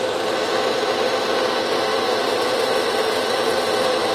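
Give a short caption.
Horizontal metal-cutting bandsaw running, its blade sawing through a 1-inch 6061 aluminum round bar with a steady cutting noise over the motor's hum.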